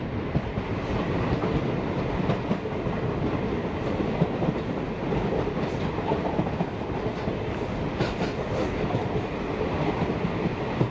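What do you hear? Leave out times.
Running noise of an Indian Railways passenger coach heard from its open door: a steady rumble of wheels on rail with scattered clicks over rail joints, passing close by a line of open freight wagons.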